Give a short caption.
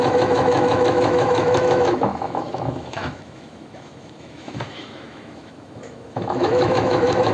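Domestic electric sewing machine understitching a jacket collar seam.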